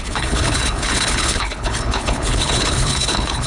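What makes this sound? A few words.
wire brush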